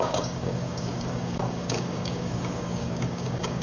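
A few quick clicks of a whisk striking a stainless steel mixing bowl while whisking a cornstarch and soda-water batter, stopping about half a second in. A steady low hum and faint stirring follow.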